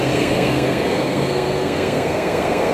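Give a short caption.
Passing road traffic and wind rush on a helmet camera while riding a bicycle: a steady rush of tyre and engine noise, with vehicles swelling past several times.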